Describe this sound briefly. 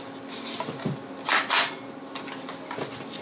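Sharp clicks and clacks from a toy LMG-style BB gun being handled.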